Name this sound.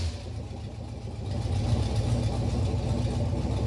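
car engine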